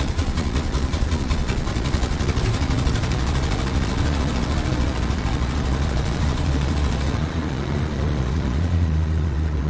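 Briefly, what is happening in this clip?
Ford medium-duty crane truck's engine running at idle, a loud, steady rumble with a rapid, even knock.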